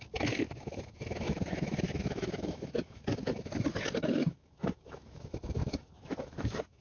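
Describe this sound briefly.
A blade cutting through a Rockwool mineral-wool insulation batt: quick, irregular scraping strokes.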